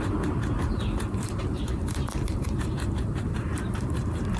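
A Netherland Dwarf rabbit chewing a fresh broccoli stalk very fast, a rapid run of crisp crunching bites at about five or six a second, loudest a little past two seconds in.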